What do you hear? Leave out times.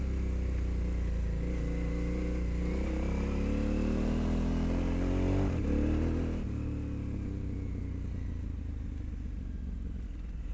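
Motorcycle engine running steadily while riding a rough dirt road.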